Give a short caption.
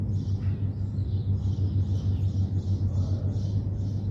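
Outdoor ambience.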